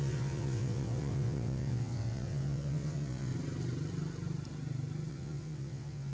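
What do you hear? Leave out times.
A motor engine running steadily with a low hum. It starts abruptly a moment in and slowly grows fainter.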